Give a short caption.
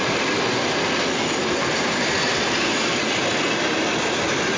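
A long passenger train's coaches rolling past close by, with steady wheel-on-rail noise throughout.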